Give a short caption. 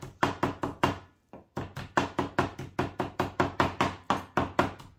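Cleaver chopping rapidly on a wooden cutting board, mincing meat.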